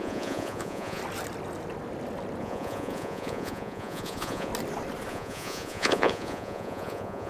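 Steady wind and water noise around an open fishing boat, with one brief louder sound about six seconds in.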